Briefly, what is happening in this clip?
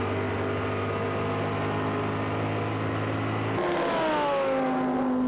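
Maserati GranTurismo MC race car's V8 engine running hard on track, its pitch climbing slowly and steadily for most of the time.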